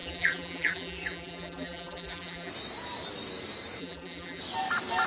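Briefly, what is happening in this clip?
Several birds calling outdoors.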